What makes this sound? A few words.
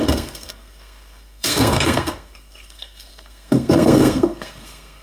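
dropped parts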